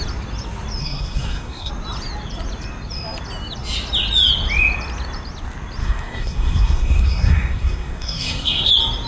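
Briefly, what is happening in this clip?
Many birds chirping and calling.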